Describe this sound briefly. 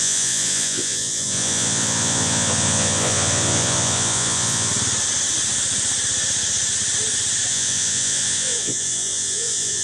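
Steady high-pitched drone of a forest insect chorus, unbroken throughout.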